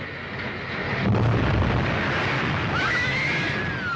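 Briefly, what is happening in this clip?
Runaway railway passenger car rolling along the track on an old film soundtrack, its wheels clattering on the rails.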